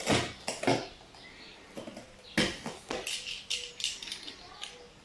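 Box cutter scraping and cutting into a cardboard box and its packing tape: intermittent scratching with a few sharp clicks and knocks.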